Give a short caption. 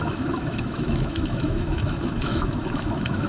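Underwater ambient noise picked up by a diving camera.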